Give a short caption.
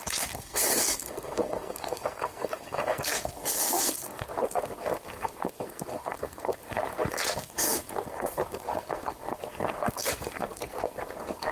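Close-miked slurping and wet chewing of spicy mixed noodles (bibim-myeon): a steady run of small smacking mouth sounds broken by several loud slurps.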